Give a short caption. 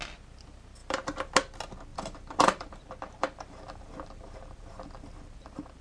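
Scattered small clicks and taps as the cover screws are undone and handled on a metal LED floodlight housing.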